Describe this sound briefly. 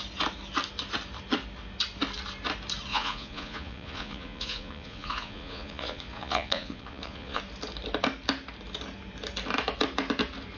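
Ice being bitten and chewed close to the microphone.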